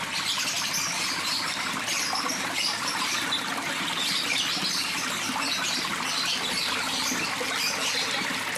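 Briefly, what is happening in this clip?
Water from a paludarium's mossy rock waterfall trickling and splashing steadily into the fish pond below. This falling water is what aerates the pond.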